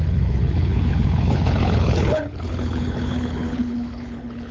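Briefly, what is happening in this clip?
Class 37 diesel locomotive, with its English Electric V12 engine, hauling a rake of coaches past at speed.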